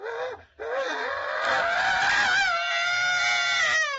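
A man screaming: a couple of short cries, then from about a second in one long, loud, held scream.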